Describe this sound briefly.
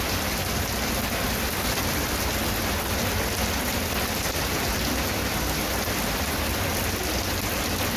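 Steady heavy rain falling on a wet concrete path and grass, an even hiss with a few louder drops.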